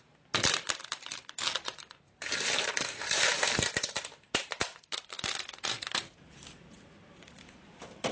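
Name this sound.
clam shells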